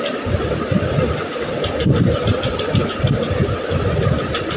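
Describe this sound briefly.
Handling noise from a beaded metal choker necklace being moved about on a cloth.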